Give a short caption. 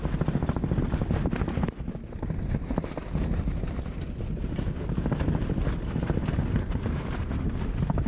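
Strong storm wind beating on a Kamp Rite tent cot's rainfly, the fabric flapping and rattling rapidly, with heavy wind buffeting on the microphone.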